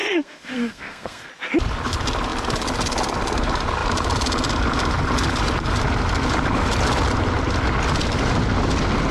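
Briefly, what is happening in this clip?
Heavy wind buffeting on the microphone over tyre rumble as a mountain bike descends a dirt trail at speed.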